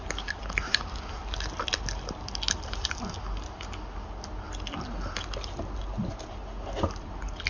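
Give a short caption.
A small dog chewing and biting into raw chicken on the bone, with many irregular crunches and sharp clicks.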